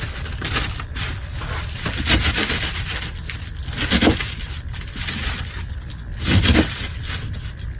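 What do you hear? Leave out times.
Leafy vegetables being torn and handled by hand: crisp tearing and crinkling in irregular bursts.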